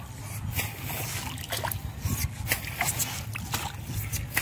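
Water and mud splashing and sloshing in a flooded rice paddy: a string of short, irregular splashes over a steady low rumble.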